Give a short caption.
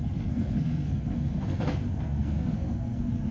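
Passenger train running along the track, heard from aboard: a steady low rumble with sharp wheel clicks at irregular intervals.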